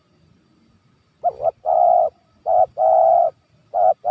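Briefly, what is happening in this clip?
Spotted dove cooing.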